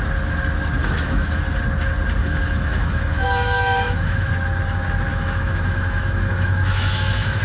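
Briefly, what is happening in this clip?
HGMU-30 diesel locomotive's multi-tone air horn sounding in long sustained blasts over the steady rumble of the engine and wheels.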